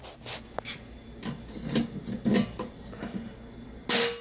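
Handling noise from a handheld phone: irregular rubbing, scraping and clicks as it moves against clothing, with a sharp click about a second in and a louder rustle near the end.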